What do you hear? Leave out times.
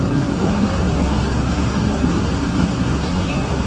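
Steady low outdoor rumble with a few faint, short bird chirps scattered through it.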